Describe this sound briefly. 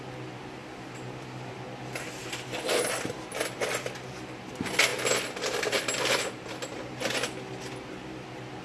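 Small pieces of scrap metal clinking as they are dropped into a hot crucible, in irregular clusters of metallic clinks. Underneath is the steady hum of a propane furnace burner.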